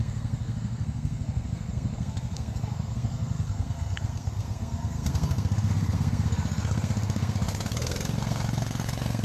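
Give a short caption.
Wheel Horse garden tractor's engine running hard while driving through mud.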